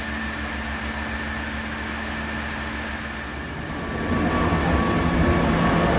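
A steady background hum with faint steady tones in it, growing louder about four seconds in.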